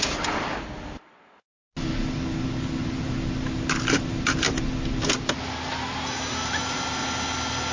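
A Sony video monitor switching on: after a brief moment of silence, a steady electrical hum with a few sharp clicks, then a short rising whine.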